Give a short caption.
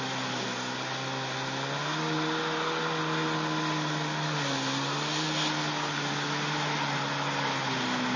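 Yamaha SuperJet stand-up jet ski's two-stroke engine running under way, its pitch dipping briefly and climbing back several times, over a steady rush of wind and water.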